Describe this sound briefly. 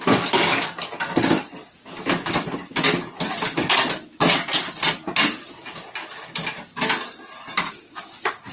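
Irregular clicks, knocks and rattles of metal and plastic as hands work inside an old desktop computer's steel case, unplugging cables and freeing the power supply.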